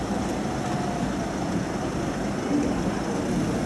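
Steady running noise of a tram rolling slowly along a city street, heard from on board: an even low rumble with no sharp knocks.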